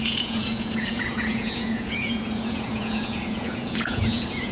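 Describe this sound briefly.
Wild birds calling and singing around a pond, many short chirps and trills overlapping.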